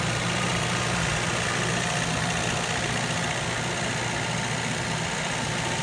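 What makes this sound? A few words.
mower engine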